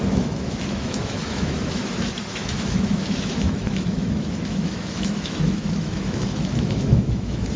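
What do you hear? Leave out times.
Steady heavy rain with many close drops crackling.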